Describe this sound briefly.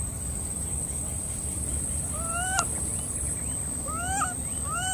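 Baby monkey crying: short, high-pitched arched cries, now single, now in quick runs of three to five, over a steady low rumble and a constant high whine.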